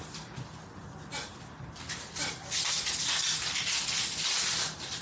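A trading-card pack wrapper being torn open and crinkled by hand: a run of crackly rustling that starts about three seconds in, after a couple of quieter seconds.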